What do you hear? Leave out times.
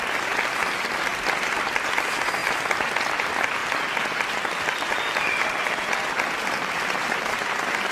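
A gong is struck and rings with a steady, slowly fading tone.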